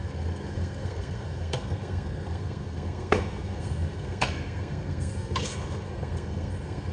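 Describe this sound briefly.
Prawns sizzling and simmering in a nonstick pan on an induction cooktop over a steady low hum.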